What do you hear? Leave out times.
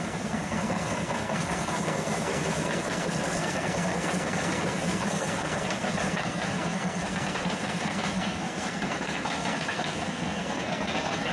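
Steam locomotive hauling a passenger train.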